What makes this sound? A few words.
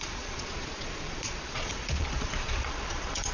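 mouse and keyboard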